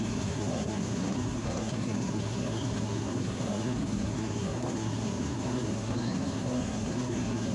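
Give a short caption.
Steady hum of a State Railway of Thailand ALS diesel locomotive idling while the train stands still.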